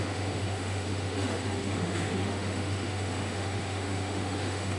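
Automatic pipe welding machine arc-welding a steel pipe turning on its rollers: a steady welding noise over a steady low electrical hum.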